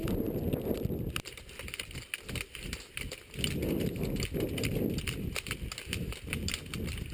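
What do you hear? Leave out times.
Rhythmic footfalls and ski-pole plants on a gravel road as athletes bound uphill with poles, under heavy wind rumble on a moving camera's microphone.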